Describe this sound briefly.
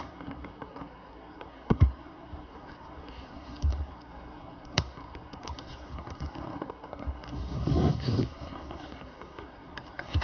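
Scattered small clicks and rubbing as fingers handle a Canon Sure Shot 35 mm film camera's plastic body and its switches.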